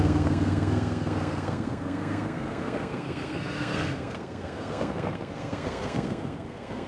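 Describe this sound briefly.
Honda CB500S parallel-twin engine heard from on the bike while riding, its note rising and falling as the throttle is opened and eased off several times.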